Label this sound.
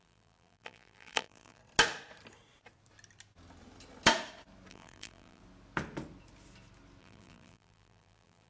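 power tool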